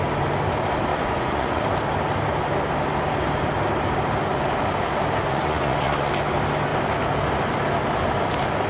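Semi truck's diesel engine running steadily at low speed as the tractor-trailer manoeuvres, a constant low drone.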